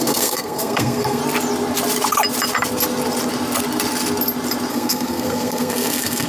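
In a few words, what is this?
metal plate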